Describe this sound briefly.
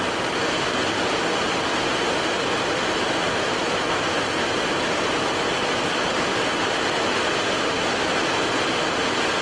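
Steady rushing noise of airflow and aircraft systems on the flight deck of a Boeing 737 MAX on final approach.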